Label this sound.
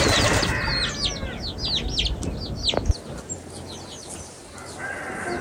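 pigeon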